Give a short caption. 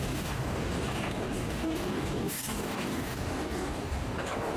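Freight cars of a slow-moving train rolling past close by: a steady rumble of steel wheels on the rails, with repeated clacks over the rail joints.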